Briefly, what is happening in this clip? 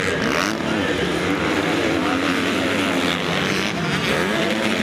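Several motocross bike engines revving hard, their pitch rising and falling and overlapping as the bikes race by.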